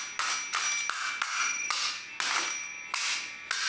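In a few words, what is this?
hammer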